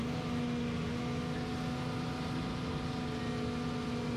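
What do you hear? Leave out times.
Volvo 235EL excavator's diesel engine running at steady revs while the arm works a levelling beam, its pitch dipping slightly a couple of times under load.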